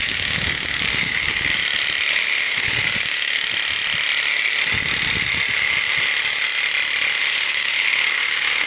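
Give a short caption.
RTC Hammerhead Super Scraper running with a steady high whine, its blade chattering and scraping against a concrete floor.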